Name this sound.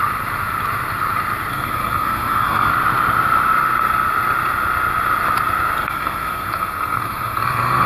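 ATV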